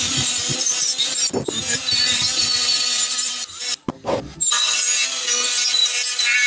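Die grinder running a Scotch-Brite wheel against a cast gear-case part, scuffing its machined mating surfaces clean: a steady high-pitched abrasive hiss with the motor's whine. It stops for a moment about four seconds in, with a low knock, then runs on.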